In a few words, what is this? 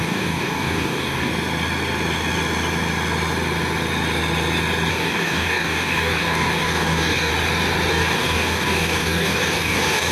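tractor engine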